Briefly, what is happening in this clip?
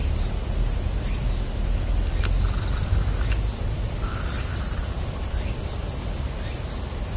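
Steady high-pitched insect chorus that runs unbroken, with a low rumble of wind underneath.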